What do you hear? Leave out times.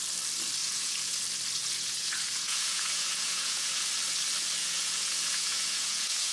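Battered chicken tenders deep-frying in hot oil in a cast-iron pot: a steady, bright sizzling.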